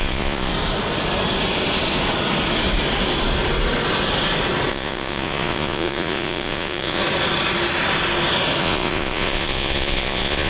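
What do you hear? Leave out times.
Airbus A330-300 jet engines running steadily during pushback, a continuous jet noise with a high whine that swells and eases a few times.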